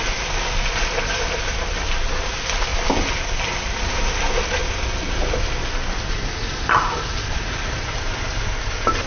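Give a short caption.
Hot oil sizzling steadily in a wok as a blended fried-onion and green-chilli paste fries with ginger-garlic paste, stirred with a silicone spatula. A few brief clicks of the spatula stand out.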